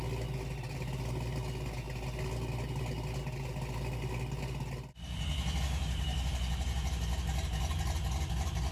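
Fox-body Ford Mustang GT's 5.0 V8 idling steadily through tailpipes. After a cut about five seconds in, the same engine idles through turndown exhaust dumps, louder and with a heavier, choppier low rumble.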